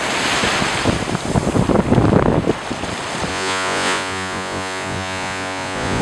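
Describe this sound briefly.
Ocean surf washing up a sandy beach, with wind buffeting the microphone in gusts.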